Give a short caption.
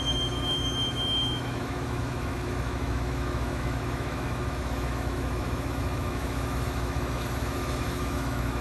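Metra diesel locomotive and train standing at a station platform, the engine running with a steady low drone.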